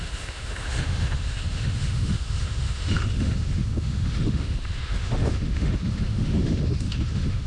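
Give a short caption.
Wind buffeting an outdoor microphone: a loud, gusting low rumble that rises and falls.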